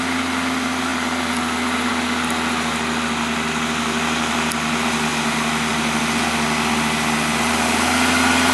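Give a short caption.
Deutz-Fahr tractor's diesel engine running steadily under load as it pulls a disc harrow through stubble, growing slowly louder as it comes closer.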